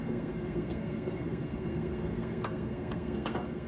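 A steady low machine hum, with a few light knocks and clicks as a coil spring is pushed into its seat in a car's front lower control arm.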